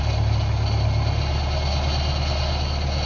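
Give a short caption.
Kubota M9000 tractor's four-cylinder diesel engine running steadily while its front loader pushes a pickup truck.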